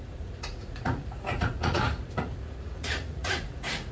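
Hand work on a minivan's metal roof rail: a run of short scraping, rubbing strokes, irregular at first, then settling into about five even strokes a little over two a second.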